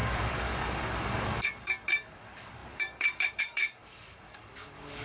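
A steady low rumble that cuts off abruptly, then sharp metallic clinks of a small steel chisel tapping against the aluminium body of a Mikuni carburetor: three clinks, a short pause, then five in quick succession. The tool is picking out what is left of an air screw whose slot edges are worn away.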